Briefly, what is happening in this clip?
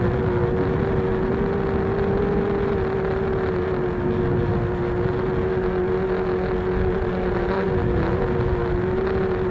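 Brushless motors and 5-inch props of a 250-size FPV racing quadcopter, heard through its onboard camera.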